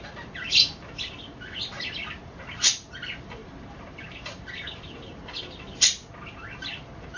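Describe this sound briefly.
Several budgerigars chattering, with a run of short chirps and several sharper, louder calls. Late on there is a brief held whistle.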